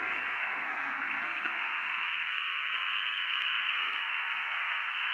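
Steady hiss of heavy monsoon rain falling, with no distinct drops; about half a second in it turns a little louder and brighter and holds there.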